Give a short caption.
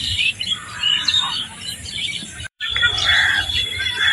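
Many birds chirping and calling over one another.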